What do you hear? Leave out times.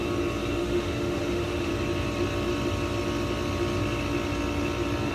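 Air-conditioning unit running with its Copeland scroll compressor: a steady mechanical hum with several held tones and a thin high whine above it.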